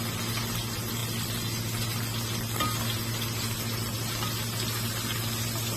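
Chicken patties sizzling in oil in a nonstick frying pan, a steady sizzle over a low hum, with one short tap about two and a half seconds in.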